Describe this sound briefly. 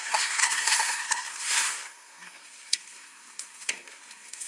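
Kitchen prep handling sounds: baking paper and a plastic zip bag rustling and crinkling as bacon strips are wrapped, with light clinks and taps of utensils.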